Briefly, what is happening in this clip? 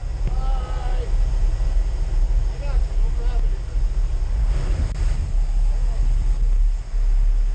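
Jump-plane cabin noise.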